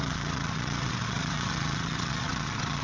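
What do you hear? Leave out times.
Ruris DAC 7000 ACC2 motor hoe running steadily under load as its rotary tines churn dry garden soil.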